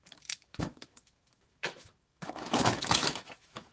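Diecast toy cars clicking against one another as a hand digs through a cardboard box full of them: a few sharp clicks in the first two seconds, then a louder stretch of rustling and clattering as a carded car in its plastic blister pack is pulled out.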